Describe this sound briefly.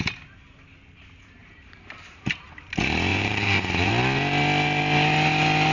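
26cc two-stroke brush cutter engine (34 mm bore) running.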